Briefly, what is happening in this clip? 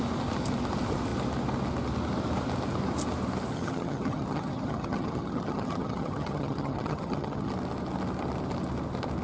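Steady low drone of a boat's engine across the harbour water.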